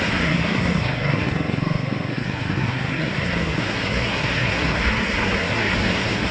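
Steady hiss of heavy rain and water on a flooded road, with vehicle engines running low beneath it as traffic drives through the water.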